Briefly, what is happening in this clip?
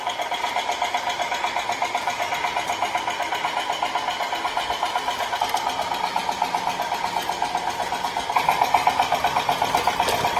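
Radio-controlled model vehicle running.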